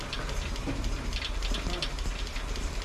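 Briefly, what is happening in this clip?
1955 Land Rover Series 1 107's four-cylinder petrol engine running smoothly on a new Weber carburettor.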